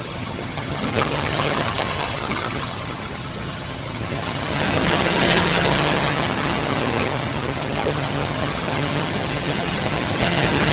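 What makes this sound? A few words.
sea waves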